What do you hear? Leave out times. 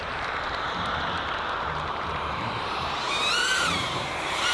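Four JetsMunt 166 model jet turbines of a large RC Airbus A380 running in flight.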